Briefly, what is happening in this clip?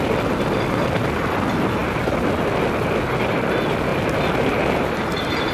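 Steady rushing noise of a cyclocross bike ridden fast over a grass course: wind buffeting the onboard camera's microphone, mixed with the rumble and rattle of tyres and bike on the rough turf.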